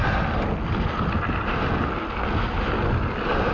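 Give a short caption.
Hardtail mountain bike riding over a rough trail, its tyres rumbling over the ground, with heavy wind buffeting on the microphone.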